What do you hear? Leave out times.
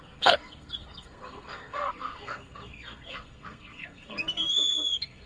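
Baby monkeys screaming.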